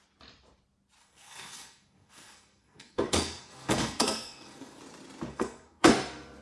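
A plastic tray scraping as it slides out from under a cosmetology couch, then the couch's metal backrest mechanism clunking several times as the backrest is released and lowered flat. The last clunk, about three-quarters of the way in, is the loudest and rings on.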